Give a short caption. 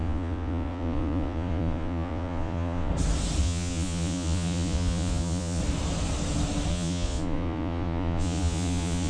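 Gravity-feed compressed-air spray gun hissing as it lays waterborne basecoat onto a car hood.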